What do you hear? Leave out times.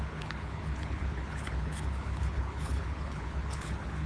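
Domestic cat eating wet flaked salmon food off a ceramic plate: soft, irregular small clicks and smacks of licking and chewing, over a steady low hum.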